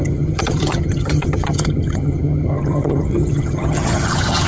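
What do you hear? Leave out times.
A small fishing boat's engine running steadily.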